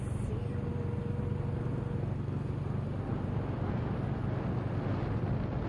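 Engine and road noise of a moving car heard from inside the cabin: a steady low rumble with no sharp events.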